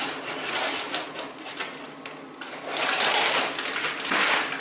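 Paper and plastic packaging rustling and crinkling as it is handled in a cardboard box, with one sharp knock about four seconds in.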